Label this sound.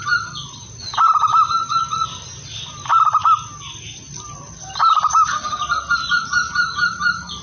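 zebra dove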